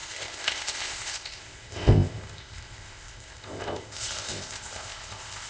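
Egg and tofu omelette mixture frying in oil in a wok over a low flame: a steady sizzling hiss. One loud dull thump about one and a half seconds in.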